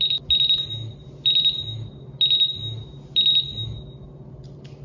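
SENKO MGT portable multi-gas detector sounding its alarm: high beeps with a low buzz under each, about once a second, stopping about four seconds in. The alarm is set off by leftover calibration gas holding the readings above the alarm level as they fall back toward ambient.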